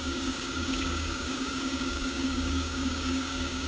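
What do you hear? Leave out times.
Heavy rain pouring down steadily in a violent storm, with a steady hum underneath.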